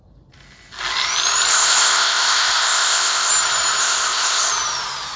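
Handheld corded power tool spinning up about half a second in and running steadily. Its high motor whine climbs, then slowly sags in pitch.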